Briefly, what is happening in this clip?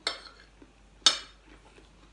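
Metal spoon and fork clinking and scraping against a dinner plate while scooping rice and adobo, in scattered sharp clinks.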